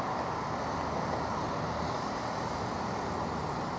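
Steady motor vehicle and road traffic noise, an even rumble that holds level without change.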